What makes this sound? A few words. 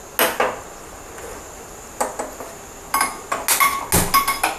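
pan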